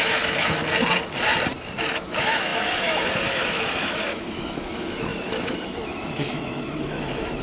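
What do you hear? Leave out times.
Electric drive motor and gearbox of an RC scale Tatra T813 truck whirring in surges as it crawls over broken asphalt slabs, with a few sharp clicks and knocks.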